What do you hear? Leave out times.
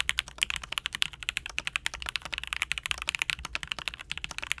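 Custom KBDFans x Vulcan Maja mechanical keyboard with lubed and filmed Alpaca linear switches, an FR4 plate and PBT keycaps, being typed on.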